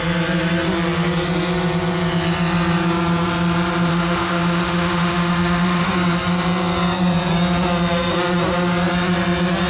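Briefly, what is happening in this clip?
A ground firework fountain burning, its spraying sparks giving a steady hiss with a strong buzzing drone on top.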